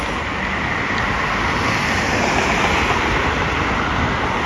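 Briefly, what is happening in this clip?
Steady city traffic noise at a bus stop, with a Foton eBus U12 electric city bus standing close by.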